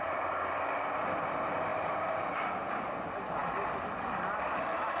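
Diesel engine of a wheel loader running steadily, with background voices.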